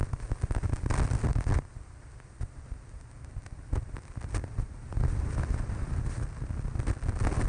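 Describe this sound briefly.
Wind buffeting the microphone in rapid gusts over the steady noise of a Cessna 152 light aircraft in flight.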